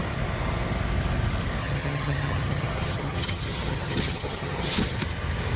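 Dry, bolted lettuce stalks rustling and crackling as they are pulled and broken off by hand, with two louder crackly bursts a little past halfway and near the end, over a steady low rumble.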